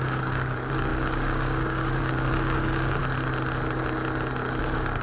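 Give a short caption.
Motorcycle engine running steadily while riding along a road.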